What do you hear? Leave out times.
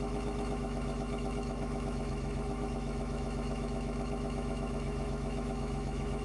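1986 BMW 525e's straight-six engine idling, just after starting.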